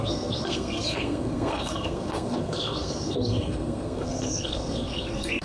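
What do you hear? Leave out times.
Soft wet clicks and squelches of fingers mixing basmati rice into egg curry gravy.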